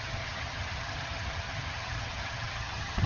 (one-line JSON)
{"title": "Heaton Park, Newcastle upon Tyne, UK - Beech Trees in Heaton Park", "date": "2019-10-13 15:35:00", "description": "Walking Festival of Sound\n13 October 2019\nHollow Beech tree. Rain", "latitude": "54.98", "longitude": "-1.59", "altitude": "31", "timezone": "Europe/London"}